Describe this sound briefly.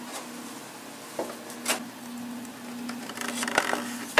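A pry bar working a VW Jetta's plastic engine cover loose from its rubber grommets: scattered clicks and knocks of metal against plastic.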